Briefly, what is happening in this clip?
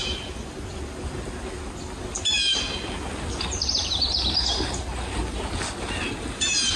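Wild songbirds singing in woodland.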